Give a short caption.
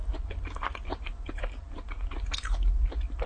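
Close-miked biting and chewing of a crisp deep-fried dough ball, its crust crackling in many small crunches.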